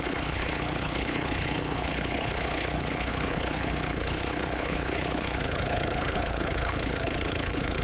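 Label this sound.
log splitter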